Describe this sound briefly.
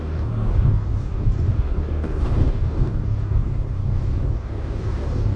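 Wind buffeting the microphone of a moving camera, mixed with the rolling rumble of inline skate wheels on rough, cracked concrete. The sound is a steady low rumble that swells and dips unevenly.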